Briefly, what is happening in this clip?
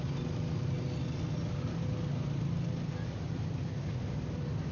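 Steady low rumble of engines and street traffic from a crowded road.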